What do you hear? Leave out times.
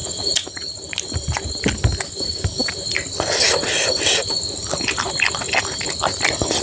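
Close-up eating sounds of a person eating rice by hand: wet chewing, lip-smacking and mouth clicks, with fingers working the rice on a steel plate. Behind them, a steady high trilling of crickets runs throughout.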